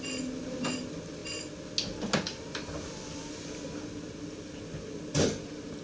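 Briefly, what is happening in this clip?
DM'90 diesel multiple unit under way, heard inside the driver's cab: a steady running hum with a low drone, broken by scattered sharp clicks and knocks.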